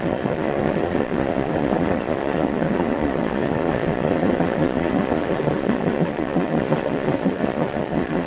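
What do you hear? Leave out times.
Steam excursion train hauled by Canadian Pacific G5a 4-6-2 No. 1201 running along the track. There is a steady rolling noise of wheels on rail, with the clickety-clack of the rail joints.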